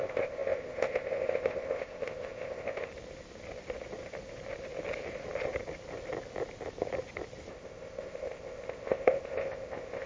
Poncey-sur-l'Ignon, France - Seine spring and gammarids
This is the Seine river spring. The river is 777,6 km long. I walked along it during one year and 3 month, I Went everywhere on it. This recording is the first centimeter of the river. It's the Seine spring. In the streamlet, there's a lot of gammarids rummaging into the water, the ground and the small algae. This is the precious sound of the spring.